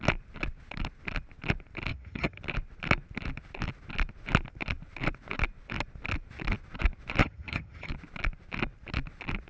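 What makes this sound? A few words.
footsteps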